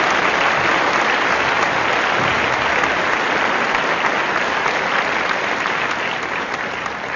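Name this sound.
applause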